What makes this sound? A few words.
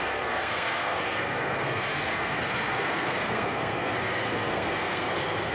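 jet engine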